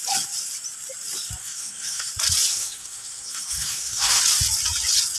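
Dry rice stalks and leaves rustling in bursts as the crop is handled at harvest, with a sharp click a little under two and a half seconds in.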